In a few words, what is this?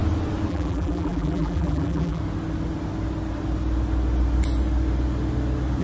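nail clippers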